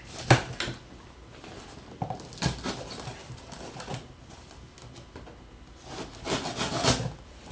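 A cardboard parcel being handled on a wooden table: a few knocks and scrapes as it is pulled into place and turned, with a cluster of rubbing and scraping near the end.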